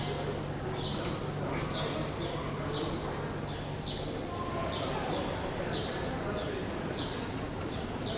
nizza, airport, terminal 1, departure gates & shopping zone
tweeting small birds in the departure zone of the airport, some announcements
soundmap international: social ambiences/ listen to the people in & outdoor topographic field recordings
28 July